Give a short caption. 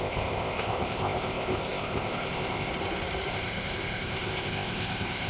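Darjeeling Himalayan Railway B-class steam locomotive hauling a passenger coach past, a continuous running noise.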